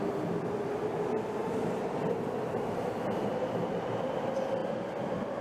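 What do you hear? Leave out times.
Electric subway train pulling out of the station, its traction motors whining in several tones that climb slowly in pitch as it picks up speed, over the rumble of wheels on rail.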